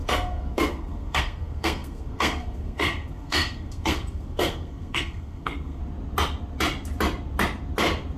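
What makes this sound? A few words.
snow scraping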